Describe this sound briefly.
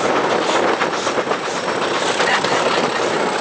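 A train running on the rails: a dense steady rumble with regular short clicks from the wheels.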